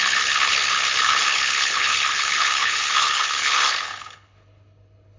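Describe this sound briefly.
Cordless power tool spinning the oil sump bolts in.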